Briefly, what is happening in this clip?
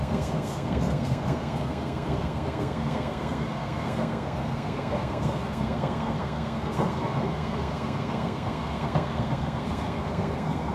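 Kawasaki C151 metro train running along the track, heard from inside the carriage: a steady rumble of wheels and running gear, with a faint high whine at times.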